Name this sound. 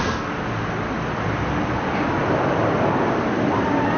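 roller coaster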